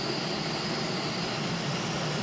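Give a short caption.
Steady rush of airflow around the cockpit of an SZD-9 Bocian glider in flight, with a thin high whistle that wavers slightly in pitch.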